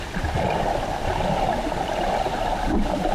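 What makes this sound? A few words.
water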